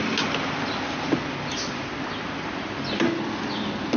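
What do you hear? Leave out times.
A parked Honda SH 350 scooter being handled.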